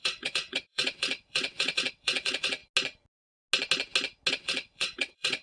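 Telegraph sounder clicking and clacking out the words "Morse code" in American Morse (railroad code): its solenoid-driven metal arm strikes one stop when energised and the other when released. A quick run of sharp metallic clicks, a pause of about half a second between the two words, then a second run.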